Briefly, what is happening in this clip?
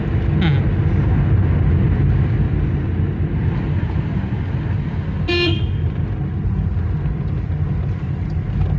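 Car engine and road noise heard from inside the cabin while driving, a steady low rumble.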